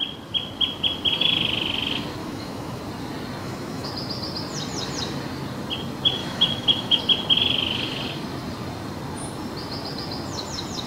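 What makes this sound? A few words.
bird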